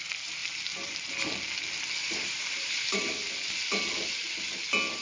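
Sliced onions sizzling in hot oil in a kadhai, being stirred and fried toward brown, with a spatula scraping the pan in repeated strokes from about a second in.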